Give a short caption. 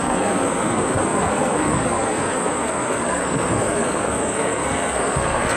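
Oigawa Railway steam train running along the valley: a steady rumble of the locomotive and carriages on the rails that slowly grows louder, with a constant high insect trill.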